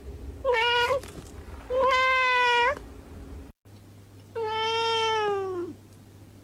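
A cat meowing three times: a short meow about a second in, a louder, longer one a second later, and after a pause a long meow that sinks in pitch toward its end.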